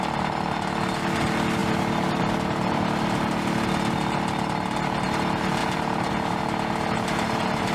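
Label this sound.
threshing machine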